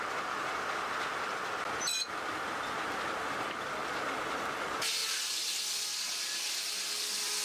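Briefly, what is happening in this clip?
A circular sawmill running.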